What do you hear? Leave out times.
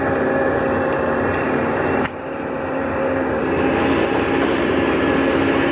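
Tracked forestry harvester running steadily, its engine and hydraulics giving a loud drone with a steady whine.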